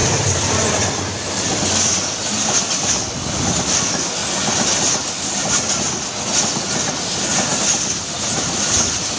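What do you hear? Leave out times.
Passenger train approaching and passing close by: a steady low locomotive drone grows louder.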